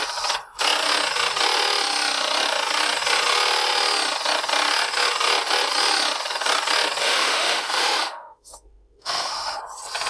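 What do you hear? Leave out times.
Small 1/28-scale RC car with a brushless motor run by a Furitek Momentum ESC, driven on a wooden desk: motor and tyres on the wood come in short bursts of throttle.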